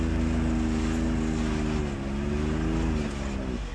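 Can-Am Maverick X3 Turbo RR side-by-side's turbocharged three-cylinder engine running at low, steady revs while crawling over rock. The pitch dips slightly about halfway, wavers, then eases off near the end.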